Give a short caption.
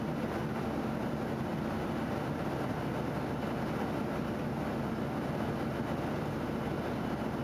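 Cabin noise of a Boeing 737 jet.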